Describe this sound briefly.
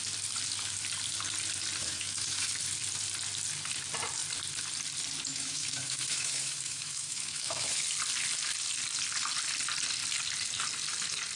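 Shredded-potato and minced-pork fritters deep-frying in a pan of hot oil.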